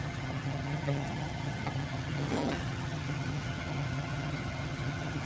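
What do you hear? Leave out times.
A slotted turner clicks and scrapes against a frying pan and plate a few times as an okonomiyaki is lifted out and set down.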